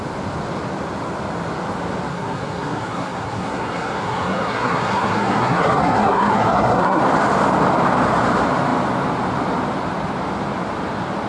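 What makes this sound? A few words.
vehicle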